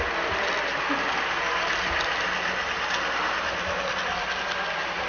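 Model train running on a layout amid steady hall noise, with a few soft low thumps.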